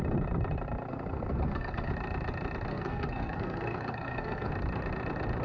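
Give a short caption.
Paramotor engine idling steadily, with low gusts of wind rumbling on the microphone now and then.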